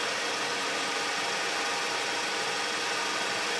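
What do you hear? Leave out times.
Knee mill running steadily with the edge finder in its spindle.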